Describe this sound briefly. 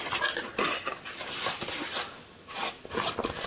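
Small cardboard box being handled and opened by hand.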